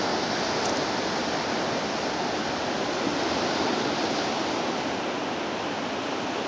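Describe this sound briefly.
Loud, steady rushing of wind and sea surf.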